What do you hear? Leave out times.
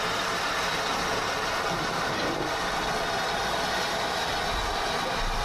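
Rebuilt West Country class steam locomotive 34027 Taw Valley hissing steam steadily as it rolls slowly along, with no exhaust beats heard.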